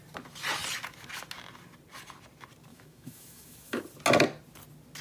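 Paper and cardboard rustling and rubbing as a DVD booklet is handled and slid into the cardboard pocket of a DVD case. There is a brief rustle about half a second in and a louder rub about three and a half seconds in.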